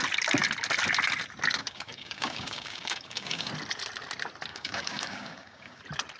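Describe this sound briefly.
Water sloshing and splashing in the bottom of a wooden canoe among a pile of freshly caught catfish, with many scattered wet slaps and clicks.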